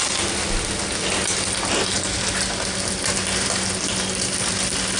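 Bacon strips frying in their own fat in a nonstick pan: a steady sizzle with scattered pops of spitting fat, a few louder than the rest. A faint steady low hum runs underneath.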